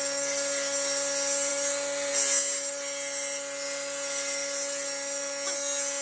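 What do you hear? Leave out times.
Circular saw of a combination woodworking machine running with a steady, constant-pitch whine while pine boards are fed across its table.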